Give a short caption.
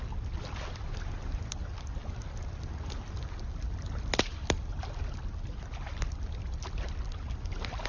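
Fire crackling with irregular sharp pops, a few of them louder, over the steady sound of running, trickling water.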